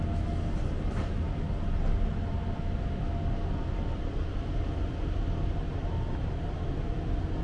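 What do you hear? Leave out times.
Inside a Seibu 10000 series New Red Arrow limited express car running at speed: a steady low rumble from the wheels and running gear.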